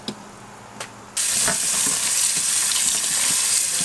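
Kitchen tap turned on about one and a half seconds in, water running steadily into a bowl of cut napa cabbage in a stainless steel sink as the leaves are washed by hand. Before that, a few light clicks of leaves being handled.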